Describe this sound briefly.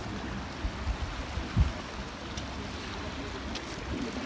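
Small waves washing and lapping against shoreline rocks, a steady hiss of water, with irregular low thumps of wind buffeting the microphone.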